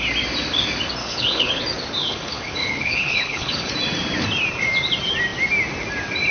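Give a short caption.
A bird chirping repeatedly in short calls that rise and fall in pitch, with a few faint clicks.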